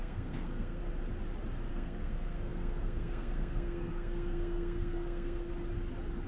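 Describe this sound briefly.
Street ambience: a steady low rumble of traffic and vehicle engines with a faint continuous hum, and the voices of people passing by.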